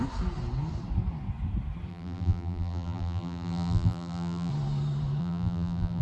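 Yamaha Banshee ATV's twin-cylinder two-stroke engine revving, its pitch rising and falling repeatedly, then holding a steady pitch from a little past halfway.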